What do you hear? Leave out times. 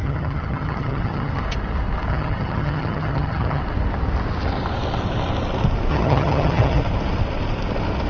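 Vehicle road and wind noise.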